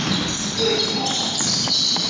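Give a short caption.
Basketball game on a hardwood court: sneakers squeak again and again in short high-pitched chirps, and a basketball bounces.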